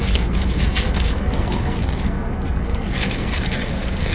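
Steady low rumble inside a parked car's cabin, with faint rustling and small clicks as a purse is rummaged through for a plastic-wrapped fork.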